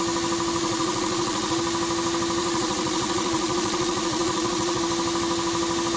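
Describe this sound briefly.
Sandblast cabinet blasting: a steady hiss of air and abrasive from the ceramic-tipped nozzle as it strips paint and rust off a pressed-steel toy truck part, over a constant hum.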